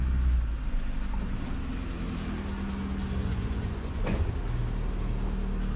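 LADA Priora's worn four-cylinder petrol engine running with a heavy knock, most likely a piston knocking in a worn engine that needs a rebuild. A deep hum drops away about half a second in, and one sharp knock stands out a little past the middle.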